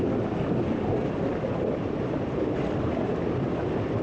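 Steady rushing of a flowing river over rocks, an even low noise without distinct events.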